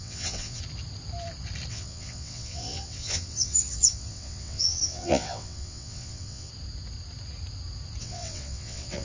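Forest ambience: a steady high insect drone throughout, with a few short, high bird chirps a little under halfway through, the loudest sounds here, and one brief lower call just after them.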